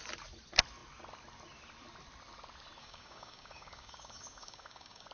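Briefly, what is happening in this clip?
Fishing from a kayak on calm water.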